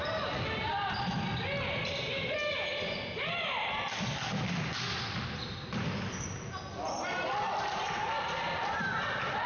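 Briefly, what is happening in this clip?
A basketball dribbled on a hardwood gym floor, with many short sneaker squeaks on the court and voices in the gym.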